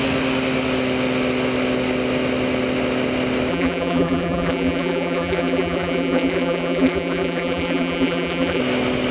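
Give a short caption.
Powered parachute's engine and propeller running steadily in flight, with wind noise over the helmet-mounted microphone.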